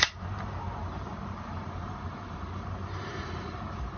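Carbonated energy-drink can being opened: a short crack and fizz from the pull tab about a quarter second in. A steady low hum follows.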